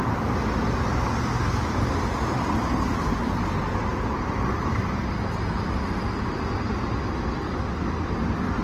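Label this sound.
road traffic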